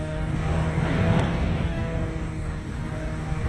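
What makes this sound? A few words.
model airplane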